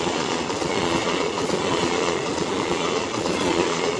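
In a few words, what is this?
train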